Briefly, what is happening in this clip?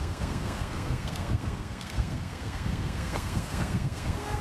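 Wind buffeting the camera microphone in a heavy, gusting rumble, over the steady wash of surf breaking on the beach.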